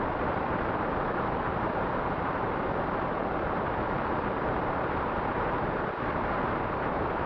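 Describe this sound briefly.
Steady rush of airflow and the electric motor and propeller of a Volantex Ranger RC plane, picked up by its onboard camera's microphone.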